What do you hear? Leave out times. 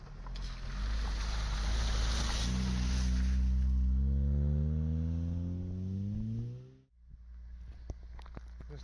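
Vauxhall Astra GTE 16v's 2.0-litre 16-valve four-cylinder engine accelerating hard past, its note climbing, in two runs that each cut off suddenly.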